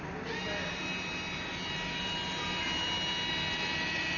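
Bosch GO cordless screwdriver's small motor and gearbox running with a steady whine, driving a screw; the whine starts suddenly about half a second in.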